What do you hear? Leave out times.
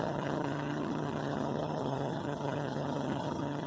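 Four-wheeler (ATV) engine running steadily as it drives along.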